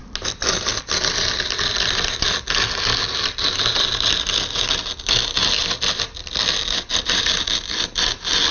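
Fine model-railway ballast grit trickling out of a clear plastic ballast dispenser as it is slid along the track, its bristles brushing over the sleepers. It makes a steady gritty hiss with small, uneven surges.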